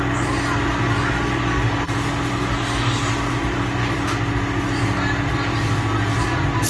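Induction cooktop running with a steady electrical hum. About six and a half seconds in, chopped bacon drops into the hot oil in the frying pan and sets off a sudden loud sizzle.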